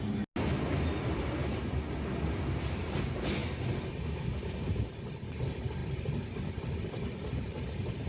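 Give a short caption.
Passenger train running on the rails.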